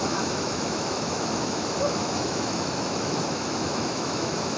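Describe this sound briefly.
Steady rush of a waterfall's falling water, an even noise that does not change.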